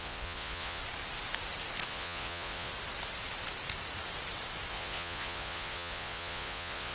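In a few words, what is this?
rain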